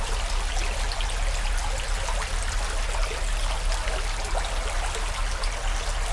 Wiltbergstraße, Berlin Buch - Panke river flow at bridge
Berlin Buch, flow of river Panke at/under bridge
(Sony PCM D50, DPA4060)
Berlin, Germany, 2 February